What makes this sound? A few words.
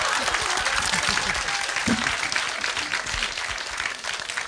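audience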